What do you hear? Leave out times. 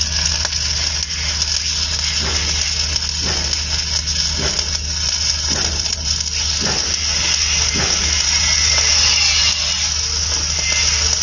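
Stick (SMAW) welding arc burning steadily on steel pipe: a continuous crackling hiss, with a steady low hum underneath.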